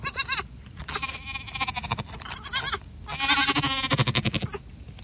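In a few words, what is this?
goat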